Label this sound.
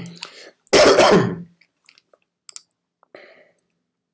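throat clearing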